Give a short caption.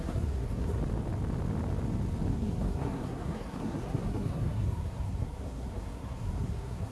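Multirotor drone's propellers whining steadily at close range.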